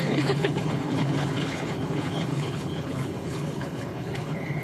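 Steady hum of city traffic, with a brief faint high beep near the end.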